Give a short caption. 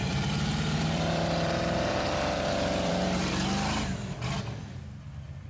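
A lifted Ford Bronco's engine revving hard under load as the truck pushes into trees.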